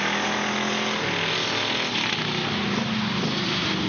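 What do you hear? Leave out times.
Rear-wheel-drive bomber-class race cars running on a dirt oval, several engines revving together, their pitches rising and falling as the cars pass.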